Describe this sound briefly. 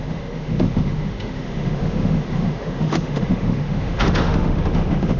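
Bicycle rolling along a paved trail with tyre rumble and wind noise on the microphone.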